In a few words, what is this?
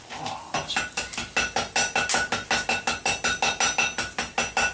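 hammer on anvil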